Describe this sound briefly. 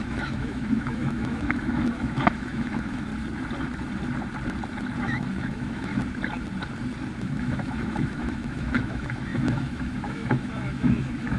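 Steady rush of water along the hull of a Farr 280 sportsboat sailing heeled at speed, mixed with wind noise, with a few faint clicks.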